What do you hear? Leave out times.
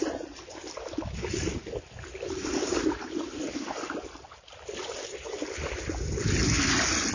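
Water splashing and rushing along the side of a moving boat's hull, swelling and fading in irregular surges.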